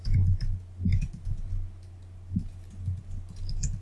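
Computer keyboard keys clicking faintly and irregularly as text is typed, over a low steady hum.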